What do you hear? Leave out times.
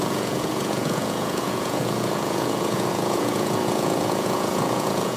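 Industrial sewing machine (TYPICAL brand) running steadily as it stitches a decorative embroidery line into white fabric.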